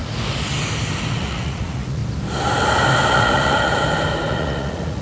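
A person breathing slowly and audibly close to the microphone: a faint inhale, then a longer, louder exhale starting about two and a half seconds in.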